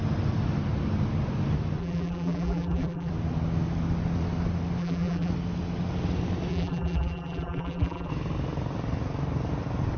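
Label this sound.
motorcycle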